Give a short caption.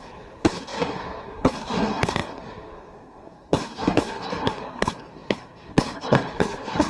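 Display fireworks going off close by.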